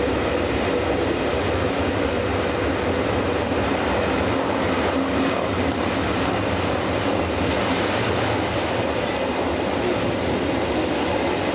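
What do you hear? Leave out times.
Rhaetian Railway Bernina line train running on its rails.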